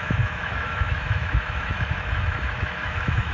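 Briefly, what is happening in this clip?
Vehicle engine idling steadily, with a faint repeated beep for a while and a few sharp clicks or knocks.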